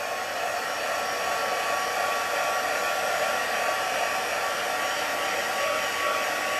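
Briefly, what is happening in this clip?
Stampin' Up! craft heat tool running on its low setting.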